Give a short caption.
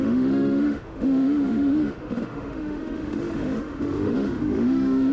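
Yamaha YZ250X two-stroke single-cylinder dirt bike engine revving up and down over and over as the throttle is worked, with brief drops in level.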